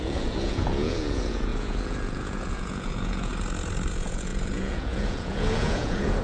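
Car driving slowly over a rough road, with a steady low engine and road rumble heard from inside the cabin.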